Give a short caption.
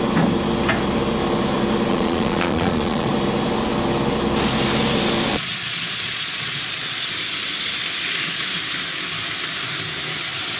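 Steam locomotive blowing off steam in a loud, steady hiss.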